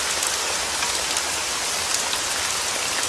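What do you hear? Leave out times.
Steady rain: an even hiss of falling rain with scattered, sharper drop ticks, unchanging throughout.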